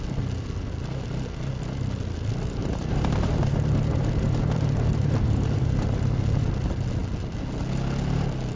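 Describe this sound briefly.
Yamaha Bruin 250 ATV's single-cylinder four-stroke engine under way. The revs rise and fall with the throttle several times.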